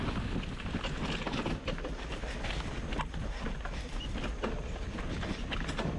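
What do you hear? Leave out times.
Wind buffeting the microphone of a mountain bike rider's camera while riding down a dirt singletrack trail, with the tyres rumbling over the ground and many quick clicks and rattles from the bike on rough terrain.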